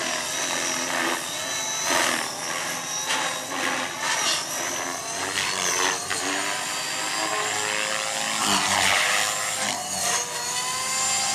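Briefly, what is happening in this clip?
Blade 450X electric RC helicopter flying aerobatics: the whine of its motor and rotor blades swoops up and down in pitch continually, with whooshing blade sweeps as it manoeuvres.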